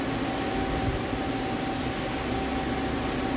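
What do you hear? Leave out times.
Hyundai Wia L300MSC CNC turning center running, its main spindle spinning a round bar held in the three-jaw chuck. The sound is a steady machine hum with several steady whining tones.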